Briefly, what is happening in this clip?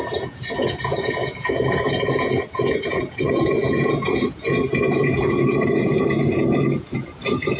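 Homemade herb syrup being poured from a spouted jug into a glass bottle.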